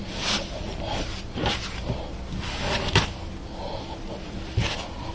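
Hands kneading a large mass of bread dough on a table, pressing and folding it to strengthen it: faint, irregular soft thuds and rubbing about every second or so.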